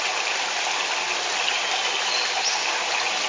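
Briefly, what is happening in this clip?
Rain falling steadily on plants and ground: an even hiss with scattered ticks of single drops.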